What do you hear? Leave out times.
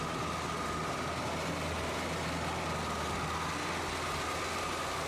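Heavy off-road truck engine running hard and steadily as the truck churns through deep mud and water, with a dense wash of splashing noise over the engine's low drone.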